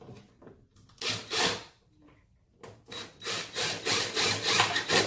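Cordless Ridgid drill/driver driving a screw into an MDF panel: a short run about a second in, then a longer stretch of pulsing runs from about three seconds in.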